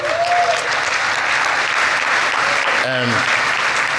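Crowd applause that swells in the first half second and then holds steady, with one short call from someone in the crowd near the start.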